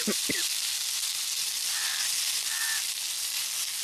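Catfish pieces frying in oil on a flat iron griddle, a steady hissing sizzle. Two brief sharp sounds come a fraction of half a second in.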